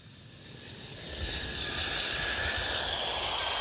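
A-10 Thunderbolt II's General Electric TF34 turbofan engines in flight: a rushing jet noise fades in over the first second and a half and holds steady. A high whine rides on top and slides slowly down in pitch near the end.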